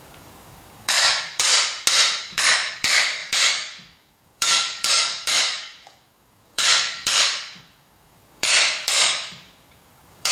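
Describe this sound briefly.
Hammer blows on a cam bearing installer bar, driving a new cam bearing into the cam bore of a Vortec 4.3 V6 block. The blows are sharp, ringing metal strikes that come in bursts of two to five, with short pauses between.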